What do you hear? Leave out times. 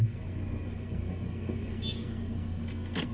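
A vehicle engine running steadily on the move.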